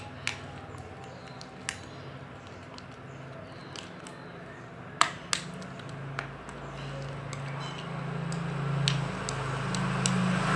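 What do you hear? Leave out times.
Clumped glue-and-soap slime stirred in a glass bowl: soft squishing with a few sharp clicks of the stirrer against the glass.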